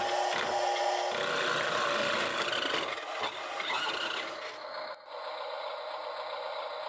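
Toy RC truck's small electric motor and plastic gearbox running as it climbs the ramp onto a plastic lowboy trailer, its rough, grinding whir mixed with tyres rubbing on the plastic deck. About four and a half seconds in this gives way to a steadier, even noise that cuts off suddenly.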